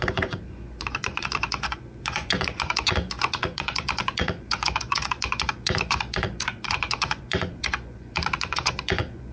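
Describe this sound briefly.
Typing on a Keychron V1 mechanical keyboard fitted with JWK Green Snake linear switches: quick runs of key strokes with brief pauses between them.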